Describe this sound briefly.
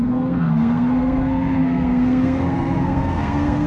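Drift car's engine heard from inside the stripped cabin, revving up and down over and over while sliding.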